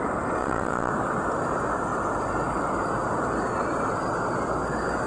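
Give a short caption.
Steady rush of a fast, shallow river flowing over rocks and boulders, unbroken at an even level.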